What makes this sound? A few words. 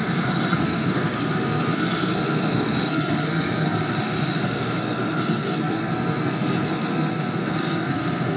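gas torch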